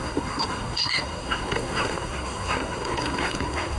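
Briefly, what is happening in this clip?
A dog's squeaky toy ball squeaking.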